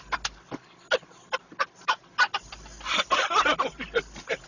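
People laughing hard, a run of short repeated laughs that gets louder about three seconds in.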